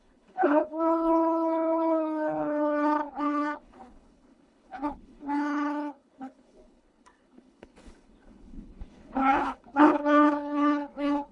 Sound of the mounting base of a telescope set up on the viewing platform of the "Otto Leege Pfad". The pivot bearings lacking lubricant. Recorded with an Olympus LS 12 Recorder